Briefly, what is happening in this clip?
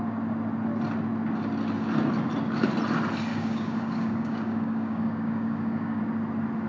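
Diesel engine of a hydraulic excavator running steadily during demolition work on a house.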